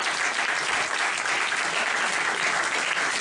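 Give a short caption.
Theatre audience applauding, a dense steady clapping that holds at the same level throughout.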